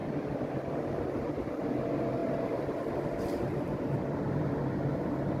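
GREE 1-ton portable air conditioner running: a steady rush of air from its blower over a low hum, with a faint brief tick about three seconds in.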